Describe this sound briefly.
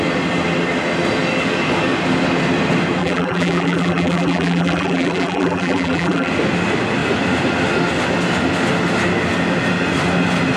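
Double-stack intermodal freight train's well cars rolling past: a loud, steady rumble of steel wheels on rail.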